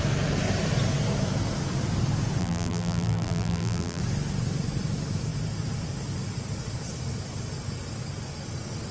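Steady low rumble of motor-vehicle noise, easing a little over the last few seconds.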